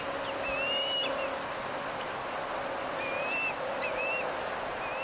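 Ospreys calling at the nest: about six short, high whistled notes, each slightly rising, some in quick pairs, over a steady rushing background. The sound fades out at the very end.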